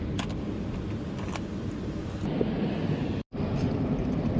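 Steady rush of river water pouring over a weir, with a few sharp clicks from fishing tackle being handled; the sound cuts out for a split second about three seconds in.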